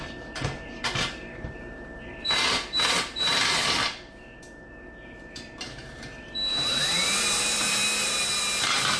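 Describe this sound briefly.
Cordless drill/driver working into a lath-and-plaster wall to fix a shelf bracket. It gives three short bursts.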